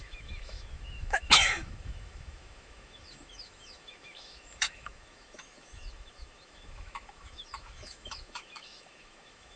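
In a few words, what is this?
birds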